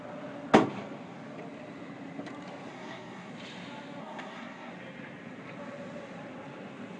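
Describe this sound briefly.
Ice hockey practice: skate blades scraping and carving the ice, with sharp cracks of sticks striking pucks.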